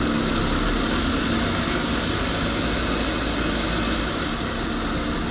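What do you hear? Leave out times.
A car driving along a road, heard from inside the cabin: steady engine and tyre noise.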